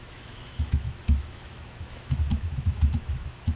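Typing on a computer keyboard: irregular runs of keystroke clicks that begin about half a second in and come thicker in the second half.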